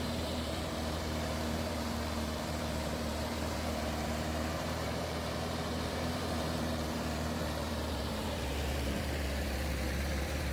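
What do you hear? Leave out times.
Mahindra 575 DI tractor's four-cylinder diesel engine running steadily under load while driving a rotavator through the soil.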